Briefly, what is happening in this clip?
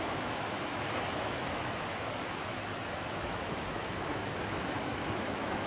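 Ocean surf washing onto a sandy beach.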